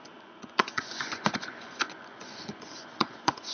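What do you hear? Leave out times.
Typing on a computer keyboard.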